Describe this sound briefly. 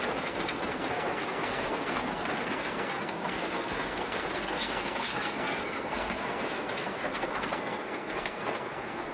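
C2 narrow-gauge steam locomotive approaching with its train and passing close by, its running gear and wagons clattering over the rails.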